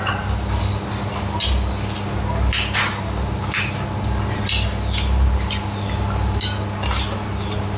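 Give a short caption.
A metal spoon and chopsticks clinking and scraping against a stainless-steel bowl of rice.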